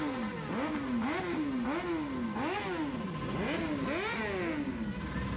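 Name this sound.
motorcycle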